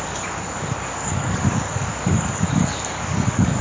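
Water sprinkling from a watering can's fine rose onto soil, a steady soft hiss. Irregular low thumps join in about halfway through.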